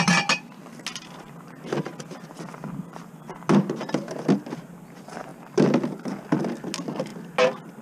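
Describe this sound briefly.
Empty glass bottles and cans clinking and clattering as they are handled and dropped into plastic bins.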